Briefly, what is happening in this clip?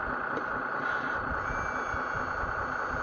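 Steady engine idling sound, like a truck engine running at idle.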